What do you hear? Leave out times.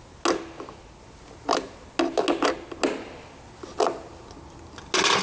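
Slip-joint pliers clicking and clinking against a battery terminal bolt as it is tightened: a string of short, separate metallic clicks.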